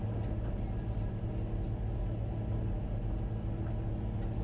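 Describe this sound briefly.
Caterpillar motor grader's diesel engine running steadily while working, heard from inside the cab, with light ticks and rattles scattered through it.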